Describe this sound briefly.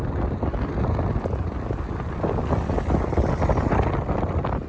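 Wind rushing over a phone's microphone together with the road noise of a moving car.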